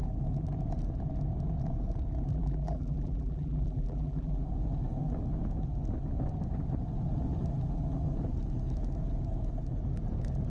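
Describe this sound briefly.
Wind buffeting on a bike-mounted action camera's microphone together with tyre and road rumble from a road bike riding on asphalt, a loud steady rushing low noise scattered with many small clicks.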